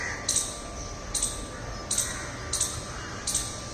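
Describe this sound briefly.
Indian palm squirrel calling.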